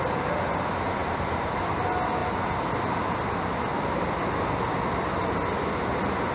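Diesel engine of a Marcopolo G7 double-decker coach idling, a steady, even rumble.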